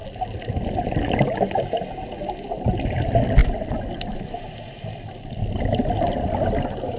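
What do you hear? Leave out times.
Scuba diver breathing through a regulator underwater.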